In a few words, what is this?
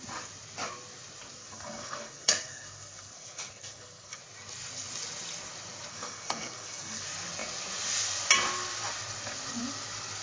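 frying food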